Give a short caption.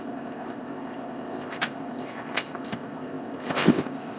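CD jewel cases and a paper booklet being handled: a few light clicks.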